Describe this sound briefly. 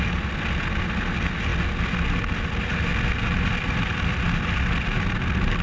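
Polaris RZR side-by-side running at steady highway speed: a constant engine drone mixed with wind and road noise in the open cab.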